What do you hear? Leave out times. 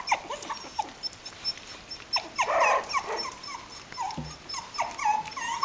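Three-week-old Kooikerhondje puppies whining and squeaking.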